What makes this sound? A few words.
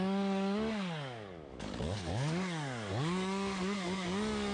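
chainsaw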